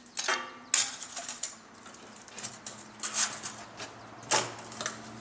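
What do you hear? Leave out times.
Sharp metal clanks and knocks as a toothed steel band saw blade is handled and clamped in a joining jig, its steel clamps and levers worked by hand.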